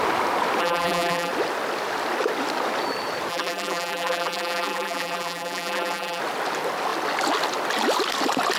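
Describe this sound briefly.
River current flowing, a steady rush of moving water.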